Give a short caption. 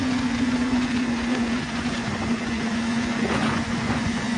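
Sport motorcycle engine running at a steady cruise, its note rising and falling a little as the throttle changes.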